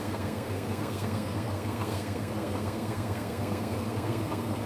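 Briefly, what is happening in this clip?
Homemade potato fries deep-frying in hot oil: a steady bubbling sizzle, with a steady low hum underneath.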